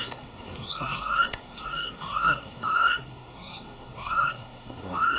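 Repeated short rising chirping calls, about two a second, from an animal or bird. A single sharp click comes about a second in.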